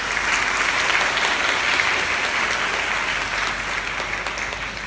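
Audience applauding: the clapping starts suddenly, is loudest after a second or two, then slowly dies down.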